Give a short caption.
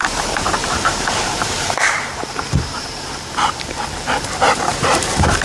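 A young Alaskan Malamute panting and moving across grass with a ball in her mouth.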